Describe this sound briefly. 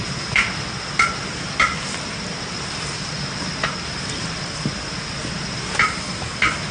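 Forest ambience.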